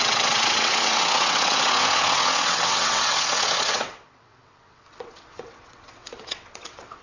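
Power ratchet running steadily for about four seconds, unscrewing the bolt that holds a wiring-harness plug in a truck's bulkhead connector, then stopping suddenly. After it, quiet clicks and rustles of the plastic harness and loom being handled and unclipped.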